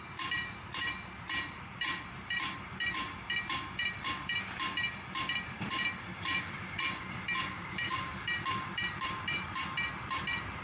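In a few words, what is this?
crossing bell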